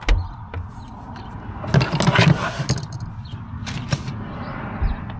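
Hard plastic engine-bay parts knocking and scraping as they are handled by hand: a few sharp clicks, with a louder rattling scrape about two seconds in and a dull knock near the end.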